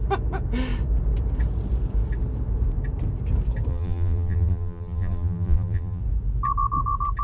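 Tesla's cabin warning chime: a rapid run of short, high beeps in two quick groups near the end, sounding as the car applies corrective steering for a detected road departure. Under it, a steady low road rumble inside the cabin, with laughter about half a second in.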